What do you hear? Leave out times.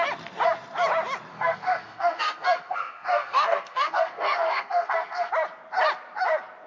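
A pack of Laika hunting dogs barking rapidly and without let-up, baying a moose that they are holding in place.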